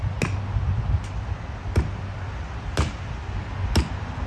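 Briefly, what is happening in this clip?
A hand tool striking a tree stump.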